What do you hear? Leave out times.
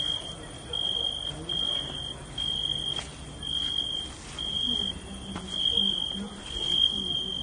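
Crickets chirping.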